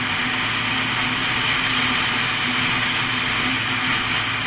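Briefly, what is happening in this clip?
Honda CBF 600 SA's inline-four engine running at a steady road pace under a broad rush of wind and road noise.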